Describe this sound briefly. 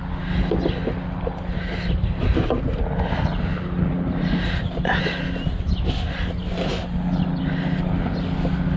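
A hammer driving a metal landscape spike through edging into the ground.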